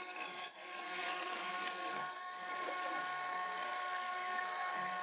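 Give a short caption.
Denford ORAC CNC lathe cutting 6082-T6 aluminium bar.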